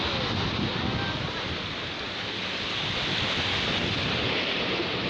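Sea waves washing and breaking against shoreline rocks, a steady rushing wash with wind on the microphone.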